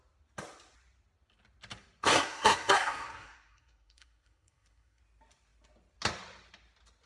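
Impact wrench spinning off the 17 mm nut that holds the recoil cup on a Yamaha Kodiak 400 engine: about a second of rapid hammering, its motor pitch rising and falling. A single sharp knock comes later.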